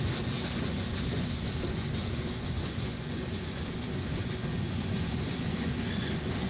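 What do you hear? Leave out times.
Freight train of covered hopper and tank cars rolling past: a steady rumble with wheel clicks over the rail joints.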